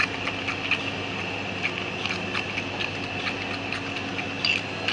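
A spoon stirring beaten egg with chopped tomato and onion in a ceramic bowl, the spoon clicking lightly and irregularly against the bowl, over a steady background hum.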